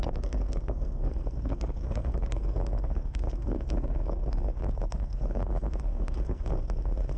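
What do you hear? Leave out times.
Wind buffeting the microphone of a moving bicycle, a loud steady rumble, with many small clicks and rattles from the tyres and bike on the crushed-gravel trail.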